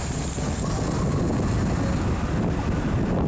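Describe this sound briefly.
Steady rush of wind on the microphone of an e-bike riding through slow city traffic, mixed with the running of the cars and bus around it.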